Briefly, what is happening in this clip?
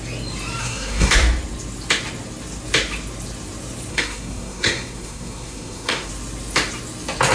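Knife cutting on a cutting board.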